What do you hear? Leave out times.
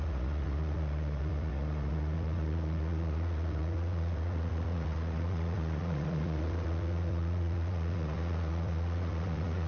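Citabria's propeller engine at takeoff power, heard from inside the cockpit.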